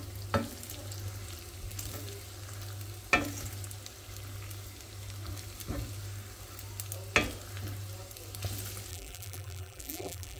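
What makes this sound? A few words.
frying rice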